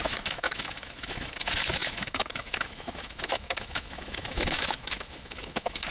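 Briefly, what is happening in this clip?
Irregular light clicks and taps of hands working on a Honda Prelude's plastic dashboard trim, along the row of screws on top of the dash.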